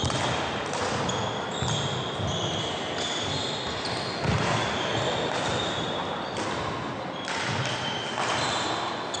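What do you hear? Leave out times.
Badminton rally in an echoing sports hall: sharp racket strikes on the shuttlecock, footfalls thudding on the sprung wooden court, and trainers squeaking in short bursts as the players change direction.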